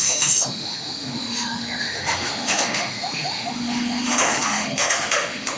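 Metal clattering and scraping as an aluminium-framed solar panel is shifted and seated on its mounting rail over a corrugated metal roof, with a cluster of sharp knocks about four to five seconds in.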